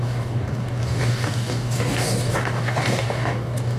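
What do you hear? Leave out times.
Sheets of paper being handled and laid on a table.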